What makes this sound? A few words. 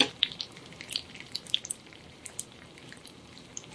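frying food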